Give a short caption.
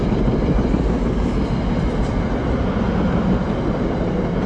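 NJ Transit commuter train with Comet coaches approaching and passing close.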